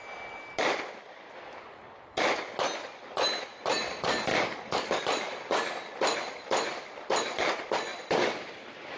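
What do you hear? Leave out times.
Gunfire from several shooters on a busy range.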